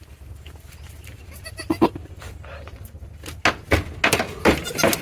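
Goats bleating just after a kid's birth: one short bleat about two seconds in, then several louder bleats in quick succession near the end.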